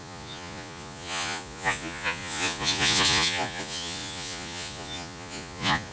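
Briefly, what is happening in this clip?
Glen of Imaal Terriers digging a hole in sandy soil.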